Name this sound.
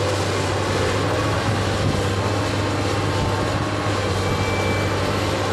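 excavator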